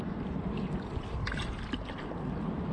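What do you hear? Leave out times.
Water sloshing and splashing around a hand and a peacock bass held in the shallows as the fish is let go.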